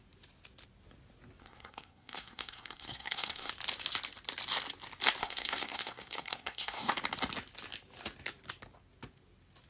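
Foil wrapper of a Panini Prizm football card pack being torn open and crinkled in the hands: a dense crackling that starts about two seconds in and dies away near the end.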